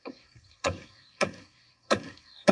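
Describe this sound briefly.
A claw hammer drives nails through the bottom plate of a timber stud-wall frame into the wooden floor deck.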